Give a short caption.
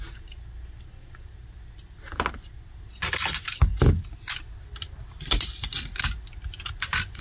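Plastic wrap of a router's lithium battery pack being cut and pried open with hand tools.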